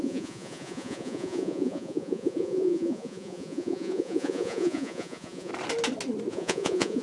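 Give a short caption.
A flock of Macedonian Dunek pigeons cooing continuously, many low coos overlapping one another, with a few short clicks here and there.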